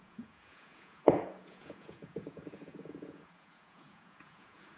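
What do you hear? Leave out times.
Small plastic and metal parts of a power-steering idle-up valve handled and fitted together by hand, giving scattered light clicks and taps.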